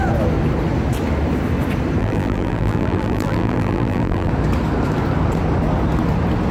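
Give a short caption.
Steady rumble of traffic on an elevated highway, with a few sharp tennis racket strikes on the ball.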